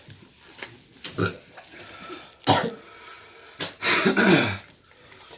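A man coughing and gagging in several short, harsh bursts, the longest and loudest about four seconds in, then clearing his throat: a reaction to the burn of a super-hot chili chip.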